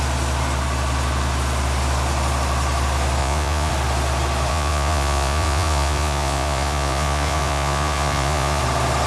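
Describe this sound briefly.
John Deere 6600 combine's engine running steadily, freshly started.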